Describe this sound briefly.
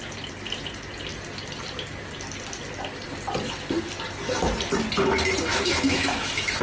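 Water trickling and sloshing as an aquarium gravel siphon draws water and debris out of the tank through a plastic hose, with a few sharper splashes.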